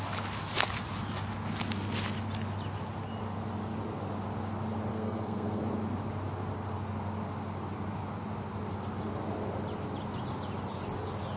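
Footsteps and rustling in dry grass for the first two seconds or so, over a steady low hum. A short high trill sounds about a second before the end.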